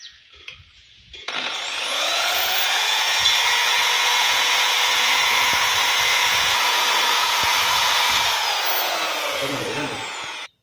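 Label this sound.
electric drill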